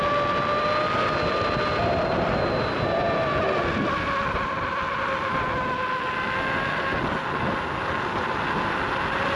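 Veteran Lynx electric unicycle's hub motor whining steadily while riding, its pitch rising slightly and then easing down over several seconds. Underneath runs a steady rush of rolling noise.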